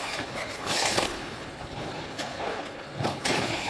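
Automatic carton strapping machine running, with a short burst of hiss about every two seconds as it cycles.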